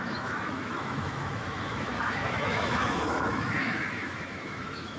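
City street ambience: a steady wash of traffic with indistinct voices.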